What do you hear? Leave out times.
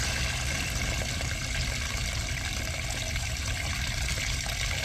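Dirty waste water from a cleaning machine's drain hose pouring into a ground-level cleanout pipe.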